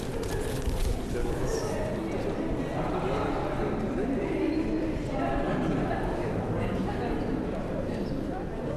09.10.2010 Markthale - exhibition
walking around a art exhibition around the markthale